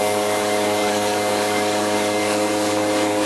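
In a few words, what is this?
machine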